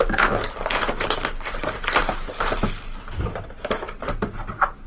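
Cellophane shrink-wrap being torn and crumpled off a sealed trading-card box: a run of irregular crinkling and crackling rustles.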